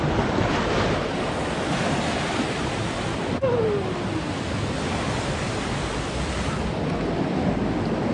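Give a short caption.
Surf washing over a rocky coral shoreline.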